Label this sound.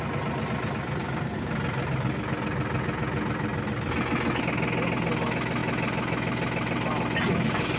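tractor engine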